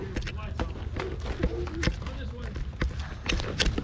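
Quick, irregular footsteps of people hurrying away on foot over pavement, with faint children's voices under them.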